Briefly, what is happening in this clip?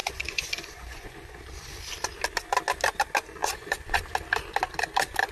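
Metal spoon beating thick batter in a steel-lined bowl.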